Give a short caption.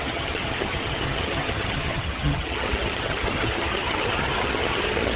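Shallow rocky stream with small cascades, water rushing and splashing steadily over stones, with a brief low thump or two.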